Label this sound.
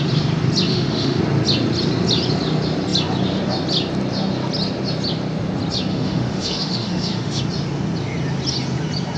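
birds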